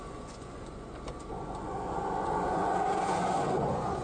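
A vehicle driving past on the road: engine and tyre noise swells over about two seconds, is loudest a little past the middle, then fades away.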